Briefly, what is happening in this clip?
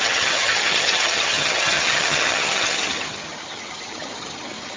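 Steady rush of a running stream.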